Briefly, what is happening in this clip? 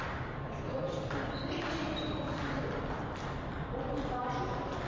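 Table tennis balls clicking off paddles and tables in quick, irregular taps from rallies at several tables at once.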